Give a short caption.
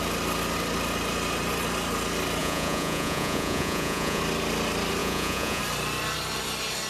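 Lucas swingblade sawmill cutting through a log: the circular blade saws steadily into the wood under load, driven by the mill's petrol engine running at a constant pitch.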